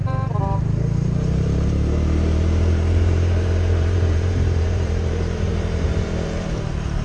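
Small motorcycle engine under way, its pitch rising for a second or two as it picks up speed, then holding steady before easing off near the end.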